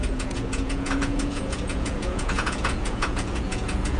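Tram rolling along street track, heard from inside the driver's cab: a steady low rumble with rapid clicking and rattling, and a faint steady tone in the first second and a half.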